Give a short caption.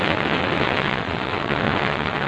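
Steady wind rushing over the microphone, heavy in the low end, with no break throughout.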